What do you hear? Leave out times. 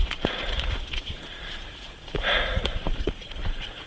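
Footsteps and rustling through leaves and brush as people and leashed dogs walk a forest trail.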